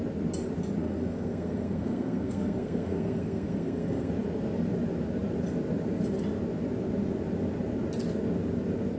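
Forge running with a steady rushing noise while the stock reheats, with several light metal clinks as pliers and tools are handled and set on the anvil.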